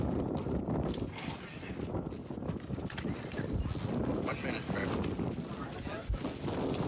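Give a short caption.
A motor-on-axle 2.2-class RC rock crawler clambering over granite, its tires and chassis scraping and knocking on the rock in irregular scuffs, with a few sharp clacks.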